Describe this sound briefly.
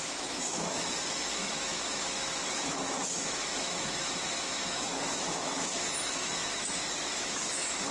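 Steady hum of winery machinery running.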